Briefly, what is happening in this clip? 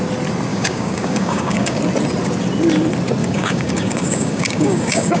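Jersey Giant hens pecking grain from a feed bowl: quick, irregular taps of beaks on the feed and the bowl.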